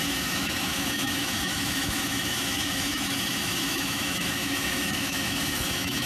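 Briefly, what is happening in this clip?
Yoder W-20 tube mill running, forming and welding steel tube.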